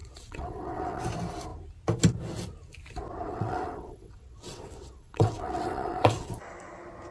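A wooden mixing stick scraping thickened epoxy into screw holes in a fiberglass engine pan, in repeated strokes of about a second and a half, with a few sharp taps of the stick.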